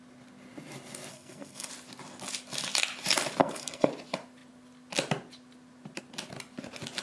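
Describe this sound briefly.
Packaging being unwrapped by hand.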